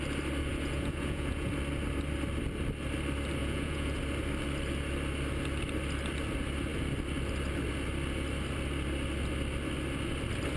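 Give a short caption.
Yamaha XTZ125's single-cylinder four-stroke engine running steadily while the bike is ridden, heard from the rider's seat over wind and road noise.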